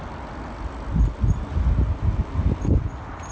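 Riding a bicycle along a paved path: tyres rolling and wind buffeting the action camera's microphone, in uneven low gusts that are strongest past the middle.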